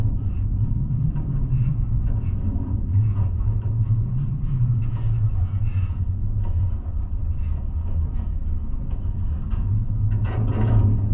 Unnamed Road, Lithuania, single wire
a pair of contact microphones and geopgone on a single fence wire in a field